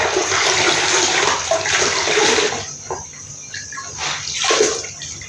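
Water sloshing in a plastic bucket as a floor-mopping cloth is dunked and worked in it, then short splashes and trickles as the cloth is wrung out over the bucket.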